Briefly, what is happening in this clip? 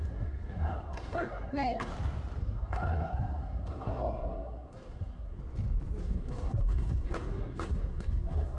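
Badminton doubles rally.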